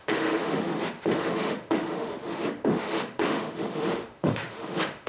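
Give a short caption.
Metal putty knife scraping and spreading epoxy fairing compound over a plywood hull patch, in quick repeated rasping strokes.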